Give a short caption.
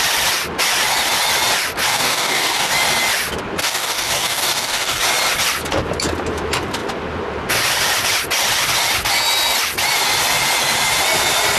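Angle grinder with a cutting disc cutting through a steel torque tube held in a vise, a steady high whine broken by a few short pauses as the disc is lifted from the cut.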